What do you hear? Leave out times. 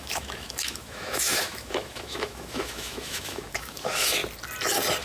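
A person eating braised pork close to the microphone: irregular bites and chews.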